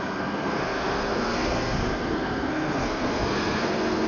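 Steady mechanical running noise of a radio-controlled model tank driving over sand.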